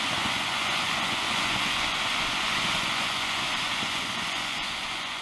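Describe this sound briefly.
Funke Riesenfontäne 1 ground fountain firework burning.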